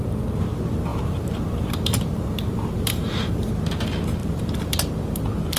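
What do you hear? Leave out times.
Small Phillips screwdriver working the screws of a laptop's cooling fan and heat sink loose, with irregular light clicks and taps of the bit, screws and heat sink, over a faint steady hum.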